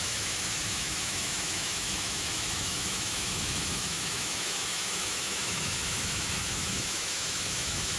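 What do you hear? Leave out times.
Selvallafoss waterfall heard from just behind its falling curtain: a steady, loud rush of falling water and splashing spray. Gusts of wind buffet the microphone with an uneven low rumble.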